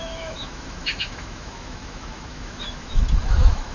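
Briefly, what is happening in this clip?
Small birds chirping in short clusters of high calls several times.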